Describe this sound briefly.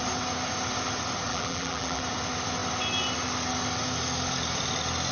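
Caterpillar E120B hydraulic excavator's diesel engine running steadily as it digs and loads earth, its pitch shifting with the hydraulic load.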